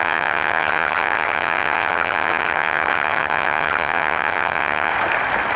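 A large audience applauding steadily, the clapping beginning to die down near the end.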